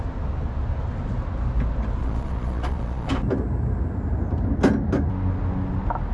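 Background noise at a street-food stall: a steady low rumble with a few sharp clicks and knocks, the loudest a little past four and a half seconds in.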